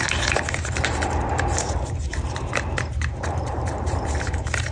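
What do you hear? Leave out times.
A stir stick scraping and tapping around the inside of a small cup while epoxy resin is mixed with pink pigment: many small irregular ticks and scrapes over a steady low hum.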